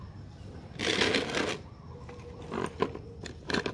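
Latex-gloved hands rubbing and picking through a dog's belly fur: a rustle about a second in, then a few short clicks and crackles near the end.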